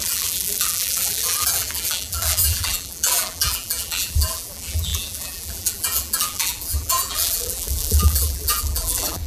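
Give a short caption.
Sendai beef chateaubriand sizzling on a hot teppan griddle.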